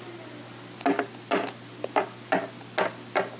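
Littlest Pet Shop plastic cat figure tapped along a hard tabletop: a row of light clicks about two a second, starting a little over half a second in, the first two the loudest.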